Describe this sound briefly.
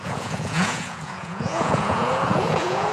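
Turbocharged V8 of a drift-built BMW E46 M3 revving up and down as the car drifts, mixed with tyre and loose-gravel noise.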